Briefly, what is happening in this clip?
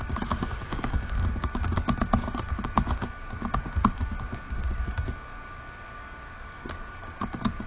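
Typing on a computer keyboard.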